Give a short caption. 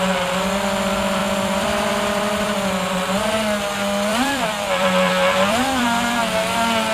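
FPV quadcopter's motors and propellers buzzing in flight, the pitch swooping up and down with bursts of throttle.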